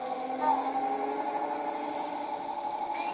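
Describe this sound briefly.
Electric motor driving a homemade generator made from a water-pump motor with a 9 kg flywheel, running with a steady hum of several tones.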